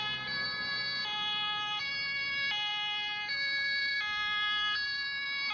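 German two-tone ambulance siren (Martinshorn) on a German Red Cross Mercedes-Benz Vito, alternating between a high and a low tone about every three-quarters of a second.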